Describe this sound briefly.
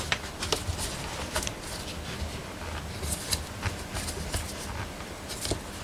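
Black plastic screw-on feeder base being twisted onto the neck of a seed-filled 2-liter plastic soda bottle: scattered light clicks and ticks of plastic on plastic, spread irregularly.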